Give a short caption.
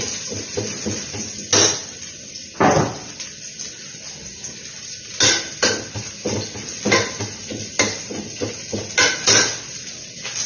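Shallots, garlic and dried anchovies frying in oil in a wok, a steady sizzle, with a metal spatula scraping and clanking against the wok at irregular moments as they are stirred.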